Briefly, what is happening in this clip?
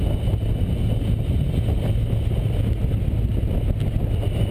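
Yamaha FJ1200's air-cooled inline-four engine running steadily while riding, picked up through the fuel tank the camera is suction-mounted on, with wind rush.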